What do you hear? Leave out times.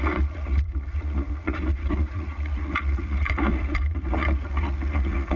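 Wind buffeting the microphone of a camera on the deck of a heeled sailboat under way, with water rushing along the hull. Scattered sharp clicks and knocks from the deck gear come through it.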